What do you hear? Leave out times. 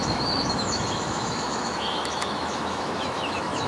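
Lakeshore frog chorus.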